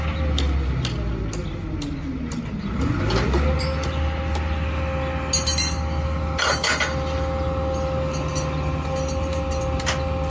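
Engine-driven machinery of a barge-mounted crane running with a low hum and a steady whine. About half a second in, the whine slides down in pitch, then climbs quickly back about three and a half seconds in. A few sharp metal clanks about six and a half seconds in are the loudest sounds.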